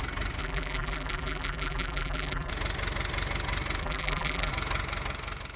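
Universal farm tractor's diesel engine running steadily, then cutting off abruptly near the end.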